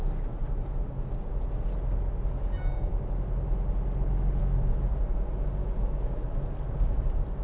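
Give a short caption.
Mitsubishi L200's 2.5-litre DI-D four-cylinder turbo-diesel engine running under way, heard from inside the cab as a steady low rumble with tyre and road noise.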